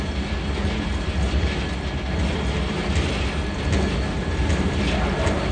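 Steady low machinery rumble with a faint scattered rattle, the running sound of a train and its loading crane.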